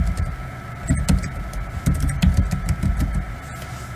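Computer keyboard being typed on: a scattering of irregular key clicks with soft low thumps.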